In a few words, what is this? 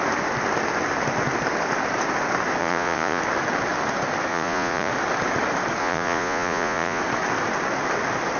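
rain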